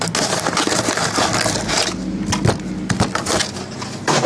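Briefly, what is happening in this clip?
Plastic shrink wrap being torn off and crinkled on boxes of Select basketball cards, with the cardboard boxes handled and set down. It is an irregular run of crackles and rustles with sharp clicks and knocks.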